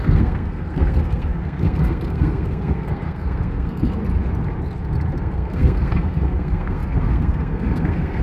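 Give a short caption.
Fiat Panda 4x4 driving downhill on a rough green lane: a steady low rumble from the engine and tyres, with irregular knocks and clatter over stones.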